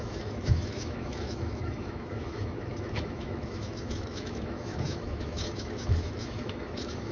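Wooden rolling pin rolling out a thick sheet of stiff dough on a silicone mat: faint rolling and rubbing, with a few soft knocks and light clicks at irregular moments.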